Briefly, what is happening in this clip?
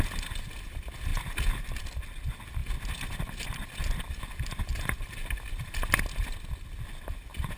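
Kona Supreme Operator downhill mountain bike ridden fast down a dirt trail: a steady low rumble of the tyres on dirt with frequent sharp clacks and rattles from the bike over bumps.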